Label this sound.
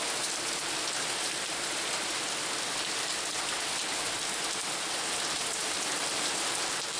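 hailstorm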